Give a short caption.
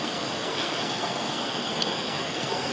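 Steady outdoor background hiss.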